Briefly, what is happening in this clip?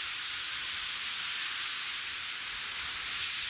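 Mirage volcano attraction running: a steady rushing hiss from its gas flames on the lagoon and the water cascading down the volcano, with a weaker low rumble underneath.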